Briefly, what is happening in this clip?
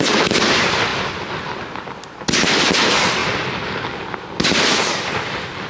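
Yggdrasil Z consumer fireworks fan battery firing. It gives a series of sudden sharp shots, each fading into crackle.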